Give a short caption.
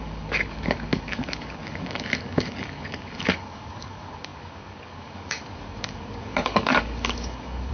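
Light, scattered clicks and taps of hands working small fishing tackle (rubber sleeve pieces, braid) on a glass counter.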